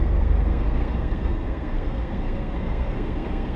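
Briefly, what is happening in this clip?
Car driving on a snow-covered road, heard from inside the cabin: a steady low engine drone and tyre rumble.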